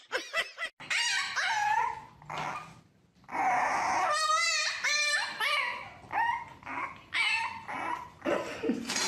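Dog calling in a string of short pitched whines and yips that bend up and down in pitch, with a quavering call about halfway through.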